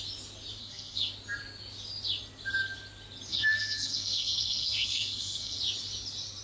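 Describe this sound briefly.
Coleman NorthStar lantern burner hissing steadily.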